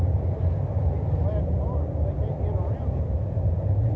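Dirt late model race car engines running at low speed, a steady low rumble, as the field circles slowly under a caution.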